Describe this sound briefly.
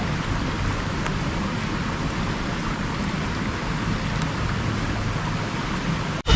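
Steady rush of water noise from rain and the mountain river, with a few faint crackles from a wood fire.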